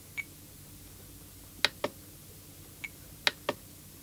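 About six soft, unevenly spaced clicks from the RadioMaster Boxer transmitter's scroll wheel and buttons as a menu value is stepped. Two of them come with a short high beep from the radio.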